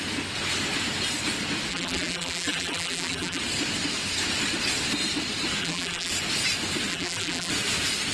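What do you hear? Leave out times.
A long rake of empty grain hopper wagons rolling past, their wheels running over the rails with a steady rumble.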